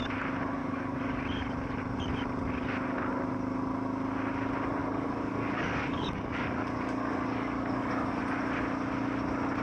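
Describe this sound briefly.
Suzuki DR650's single-cylinder four-stroke engine running steadily as the bike rides up a gravel road.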